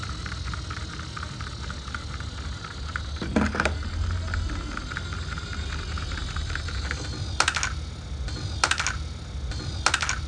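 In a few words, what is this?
toy truck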